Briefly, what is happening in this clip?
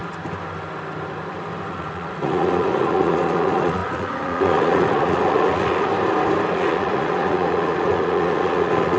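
Steady road and engine noise of a car heard from inside the cabin while driving.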